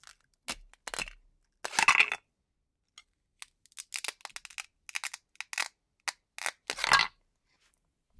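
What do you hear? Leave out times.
Velcro ripping apart as a knife cuts through toy plastic fruits and vegetables whose halves are held together by Velcro: a long series of short crackling tears with pauses between, with plastic pieces clicking as they are set down.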